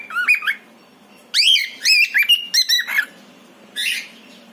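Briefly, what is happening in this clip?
Pied male cockatiel calling for its partner.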